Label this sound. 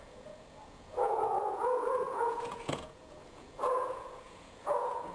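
dog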